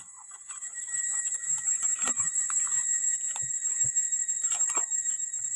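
Steady, loud insect chorus, one high continuous shrill with a fainter lower tone beneath it, over close crackling rustles and snaps of dry leaves and twigs being handled on the forest floor.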